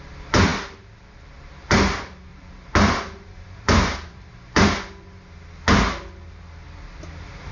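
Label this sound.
metal knocking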